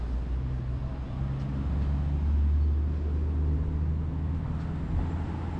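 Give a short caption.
Road traffic on a busy suburban street.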